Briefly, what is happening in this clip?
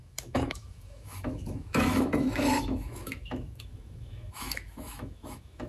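A metal ladle scraping and knocking against the inside of an aluminium pressure cooker pot full of potato curry, in several short rasping scrapes.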